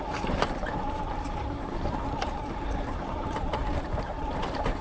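A 750-watt e-bike conversion kit's electric motor whining steadily under way, over rolling tyre and wind noise, with occasional faint clicks.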